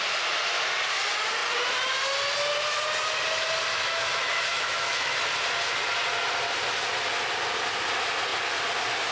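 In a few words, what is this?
jet airliner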